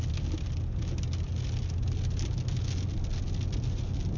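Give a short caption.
Rain on a car's windshield and roof heard from inside the cabin of a moving car, a steady hiss over a constant low road and engine drone.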